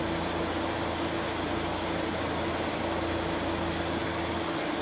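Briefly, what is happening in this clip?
Steady mechanical drone, a fan or motor running with an even hiss and a constant hum.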